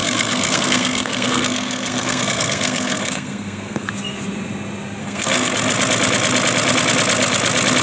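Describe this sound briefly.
Double-needle industrial lockstitch sewing machine (LT2-H620M) sewing a test seam in two runs.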